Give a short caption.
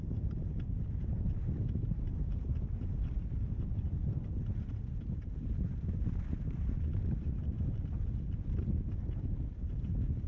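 Wind buffeting the microphone of a camera moving fast along a snowy track: a loud, steady low rumble.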